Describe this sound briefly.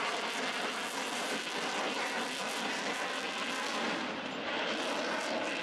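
Eurofighter Typhoon's twin EJ200 turbofan engines at high power with afterburner lit during a display flight.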